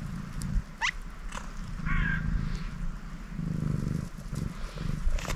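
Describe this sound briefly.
White domestic cat purring in a low, uneven rumble. Two short high chirps cut across it.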